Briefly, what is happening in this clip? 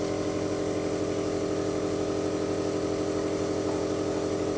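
Small airbrush compressor running with a steady, unchanging hum made of several tones.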